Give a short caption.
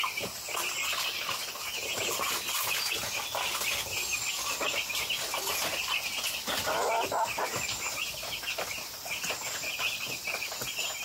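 Chickens clucking faintly now and then.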